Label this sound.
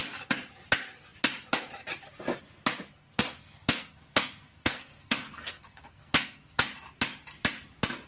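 hammer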